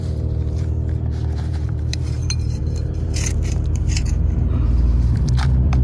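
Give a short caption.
Metal hand trowel scraping and scooping dirt into a plastic container, giving scattered small scrapes and clicks.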